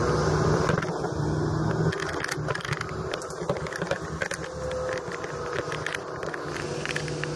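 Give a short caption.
Diesel engine of heavy earth-moving machinery running steadily as a low hum, with scattered scrapes, clinks and knocks over it.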